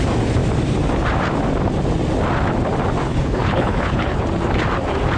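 Wind rushing over the microphone of a moving Benelli Imperiale 400 motorcycle, gusting now and then, with the bike's single-cylinder engine running steadily underneath.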